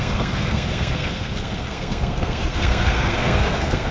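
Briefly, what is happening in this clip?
Wind buffeting the microphone aboard a slow-trolling boat at sea, with water washing against the hull over a low, steady engine rumble.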